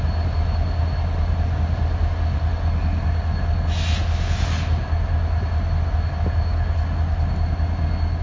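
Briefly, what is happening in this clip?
Diesel-electric locomotives idling.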